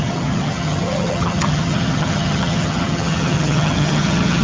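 Steady low rumble of outdoor background noise, with a few faint ticks about one and a half seconds in.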